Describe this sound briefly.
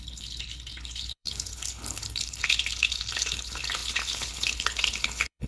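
Beaten eggs frying in hot oil in a skillet, a steady sizzle packed with fine crackles.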